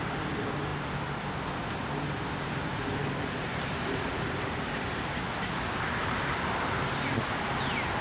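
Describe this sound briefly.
Evening chorus of late-summer insects: a continuous, unbroken high-pitched trill over a steady background hiss.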